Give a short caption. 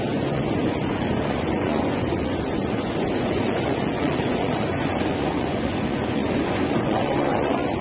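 Light helicopter running steadily as it hovers low over a river, its rotor and engine noise blended with the loud rush of the fast-flowing water below.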